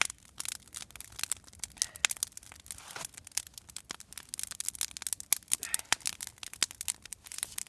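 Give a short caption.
Open wood fire of dry twigs and branches crackling with a steady stream of small sharp pops.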